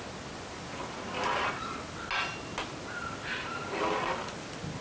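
Pizza-cutter wheel rolling through a thin sheet of set gram-flour batter on a baking tray: faint scraping strokes, with a couple of sharp clicks about two seconds in.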